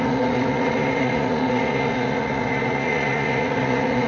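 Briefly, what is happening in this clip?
A steady mechanical drone.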